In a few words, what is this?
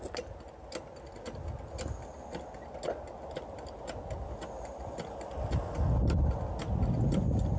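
metal clicks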